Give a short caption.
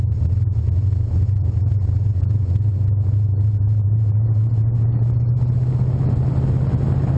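Car engine running at low, steady revs as the car drives slowly, heard with the car.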